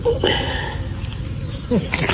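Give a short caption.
Steady high insect chirring, crickets or similar.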